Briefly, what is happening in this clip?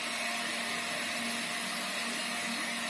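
Vienta Flexie Tritan food processor running steadily, its plastic dough blade kneading flour, water and oil into donut dough. The motor keeps an even hum.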